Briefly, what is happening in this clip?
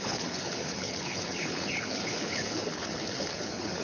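Steady outdoor ambience.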